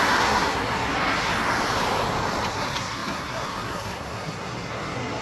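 Road traffic: a passing vehicle's tyre and engine noise, loudest near the start and fading over the next few seconds, over a steady low rumble.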